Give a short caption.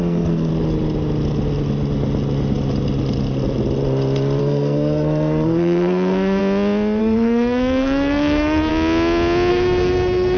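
2006 Honda CBR1000RR's inline-four engine at speed, its note sinking slowly as the bike slows and climbing again under throttle.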